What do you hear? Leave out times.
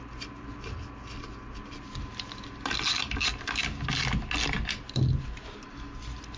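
Handling of metal parts on a workbench: scattered clicks and knocks as a chainsaw's side cover and bar nuts are fitted.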